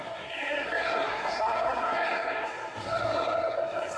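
A person's voice with dull thumps beneath it.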